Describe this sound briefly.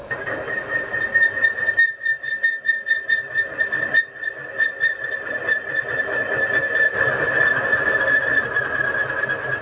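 Boring head on a milling machine taking a roughing cut through a hole in a duplex stainless steel boiler tube plate, run slow because the metal work-hardens.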